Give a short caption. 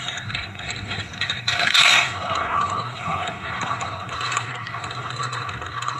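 A marble rolls round and round inside a plastic funnel bowl of a marble run with a steady whirring rumble.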